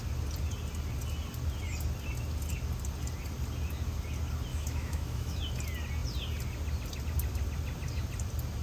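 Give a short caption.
Garden ambience: a water fountain running in the wind, a steady low rumble underneath, with birds chirping on and off throughout in short falling chirps.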